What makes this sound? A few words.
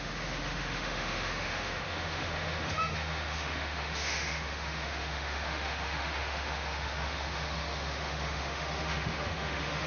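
semi truck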